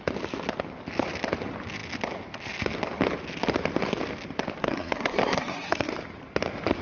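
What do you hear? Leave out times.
Many fireworks and firecrackers going off at once: a continuous barrage of bangs, pops and crackling with no pause.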